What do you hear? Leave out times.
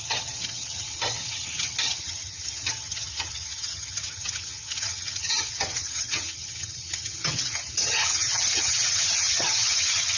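Carrots, peas and sliced green capsicum frying in oil in a nonstick wok, with a steady sizzle.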